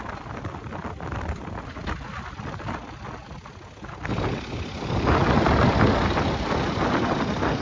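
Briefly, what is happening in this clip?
Diesel engine of heavy farm machinery running.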